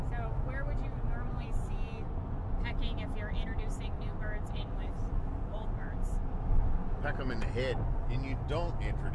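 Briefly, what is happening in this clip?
Steady low rumble of background noise.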